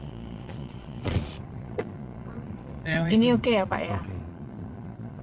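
Steady low rumble inside a car's cabin as it rolls slowly, with a short burst of noise about a second in and a sharp click at two seconds.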